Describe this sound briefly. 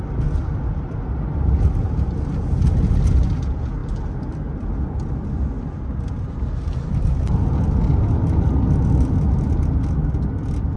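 A car driving, with steady low road and engine rumble heard inside the cabin.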